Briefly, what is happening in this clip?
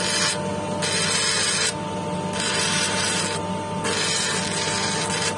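A jasper cabochon being ground wet against a spinning lapidary wheel. A steady motor hum runs under a hissing scrape that starts and stops over and over as the stone is pressed onto the wheel and lifted off.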